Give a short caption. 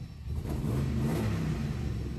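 LS V8 engine revving up and easing off several times.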